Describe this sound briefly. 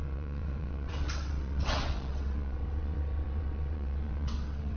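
Steady low hum with a few faint knocks and rustles over it.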